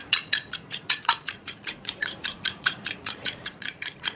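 A raw egg being beaten in a small glass bowl with a metal utensil, which clinks against the glass in a quick, even rhythm of about six strokes a second.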